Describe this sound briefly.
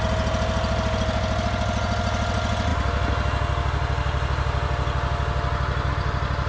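The Honda gas engine on a walk-behind trencher is started with its key.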